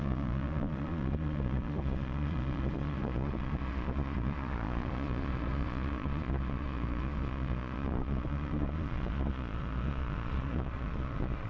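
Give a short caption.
Yamaha motorcycle engine running while riding, with wind noise over the microphone.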